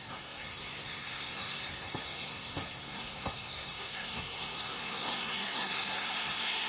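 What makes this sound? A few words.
steam locomotive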